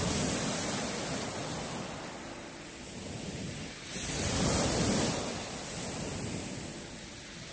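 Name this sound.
sea waves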